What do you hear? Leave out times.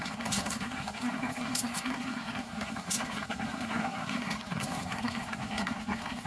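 Kitchen scissors snipping a green onion, many crisp snips in irregular runs, over the bubbling of a simmering pot of ramen and a steady low hum.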